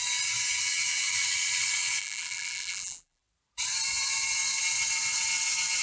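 Two N20 micro gearmotors driving a small robot, a steady whine with gear buzz. It runs for about three seconds, stops for about half a second, then starts again.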